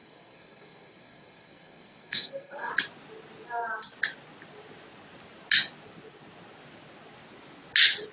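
About six short, sharp clicks at uneven intervals, with a couple of faint brief chirps between the first few.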